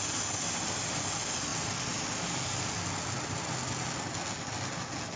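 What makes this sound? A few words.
noise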